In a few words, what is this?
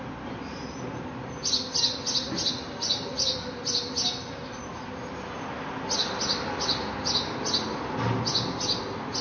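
sparrow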